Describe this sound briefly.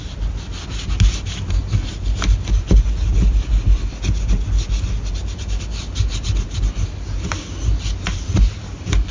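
Bone folder rubbing over cardstock in quiet, irregular scratchy strokes, tracing around stacked paper rings underneath to press their outline into the card.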